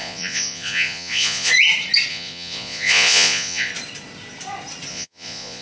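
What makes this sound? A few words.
lovebird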